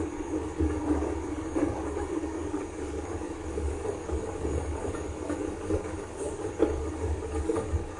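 Sugar syrup boiling in a pan with rice-flour rasgullas cooking in it: steady bubbling over a low rumble, with a couple of sharp pops. It cuts off suddenly near the end.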